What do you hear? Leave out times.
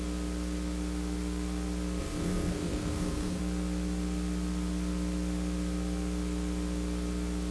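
Steady electrical mains hum: a low tone with a stack of overtones and a faint hiss, unchanging throughout, with no programme sound over it.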